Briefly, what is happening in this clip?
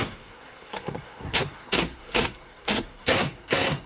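Ratchet wrench driving a seat-mounting bolt.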